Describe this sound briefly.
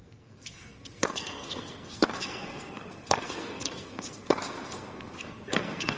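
Tennis rallies.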